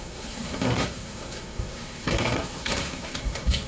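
A few separate knocks and clatters, the loudest about half a second in and a cluster around two seconds in: footsteps down a short stairway and a tension curtain rod being picked up and handled.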